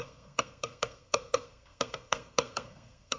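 Stylus pen tapping and clicking against the glass of an interactive touchscreen display while writing by hand: a quick, uneven run of about fourteen sharp taps.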